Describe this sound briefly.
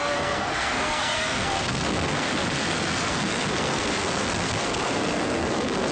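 Loud, steady rush of wind over a phone microphone as a roller coaster car runs along its steel track at speed.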